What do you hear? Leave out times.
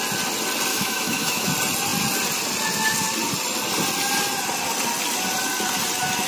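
A 1000 W e-bike motor driving a small electric tractor towing a loaded trailer.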